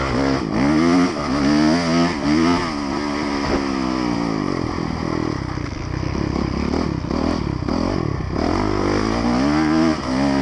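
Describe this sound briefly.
Honda motocross bike's engine under race load, revving up and dropping back again and again as it is ridden round a dirt track, with short knocks through the ride.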